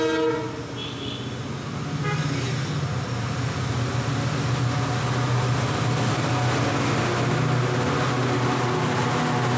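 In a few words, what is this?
diesel train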